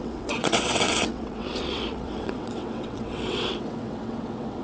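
Flux-core wire welder, a basic no-gas Silverline set to 43 A, striking a short arc to tack thin 0.8 mm sheet steel: one brief crackling burst about half a second in, under a second long, and another starting right at the end.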